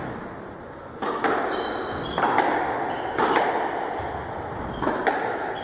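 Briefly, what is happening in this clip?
A squash rally.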